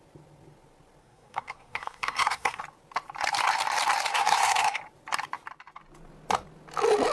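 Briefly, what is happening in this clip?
Small toy ambulances rolling across a wooden floor.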